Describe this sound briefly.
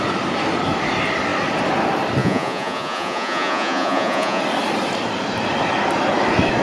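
Steady jet aircraft engine noise across an airport apron: a dense rush with a faint wavering whine.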